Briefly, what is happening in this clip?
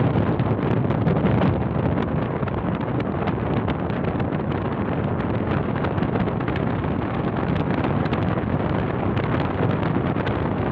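Steady rush of road and wind noise from a car driving at speed through a motorway tunnel.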